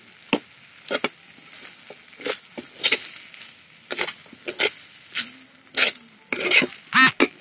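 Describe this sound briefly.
Steel spatula scraping and knocking against a steel kadhai as vegetables are stirred, in short, irregular strokes.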